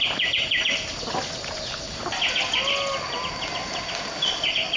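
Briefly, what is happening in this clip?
Outdoor ambience with a repeated animal call.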